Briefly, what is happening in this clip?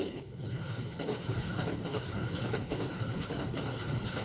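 Kintetsu electric train passing over a level crossing: a steady rumble with repeated clatter of wheels over the rails, and the crossing's warning bell ringing.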